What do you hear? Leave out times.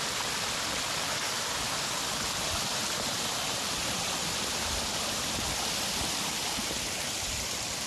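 Water spilling in a thin sheet over the top of a long concrete weir wall and splashing down its face onto the rocks below: a steady rushing splash.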